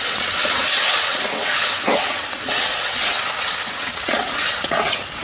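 Spiced oil and fish heads sizzling hard in a metal wok right after water is poured in, with a steady high hiss. A metal spatula scrapes and stirs around the pan in several strokes, more often in the second half.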